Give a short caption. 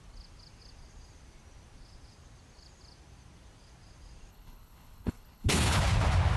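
Controlled detonation of landmines.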